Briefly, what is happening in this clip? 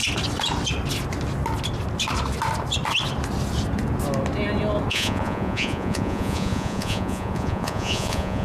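Pickleball paddles striking the hard plastic ball: sharp pops at irregular intervals, some close and loud, others fainter, over a steady low background hum.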